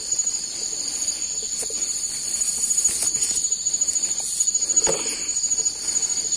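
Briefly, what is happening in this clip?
Steady high-pitched drone of insects in forest undergrowth, two even tones held throughout.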